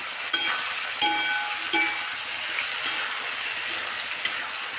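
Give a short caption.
Green peas and onions sizzling in mustard oil in a steel kadhai, with a steel spatula scraping and clicking against the pan as they are stirred.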